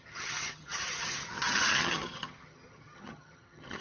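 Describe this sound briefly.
Irregular rustling and scraping in short bursts, like a toy being handled and rubbed about.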